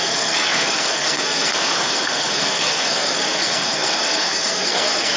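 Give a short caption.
Insects droning steadily in the forest: one unbroken high-pitched tone over a soft background hiss.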